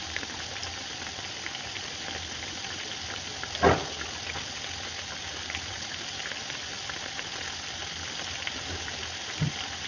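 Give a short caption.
Half cakes (kangumu dough squares) deep-frying in hot oil: a steady faint sizzle with small crackles, and a few louder pops.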